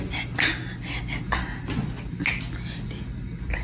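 Two sharp finger snaps about two seconds apart, with a few fainter clicks between.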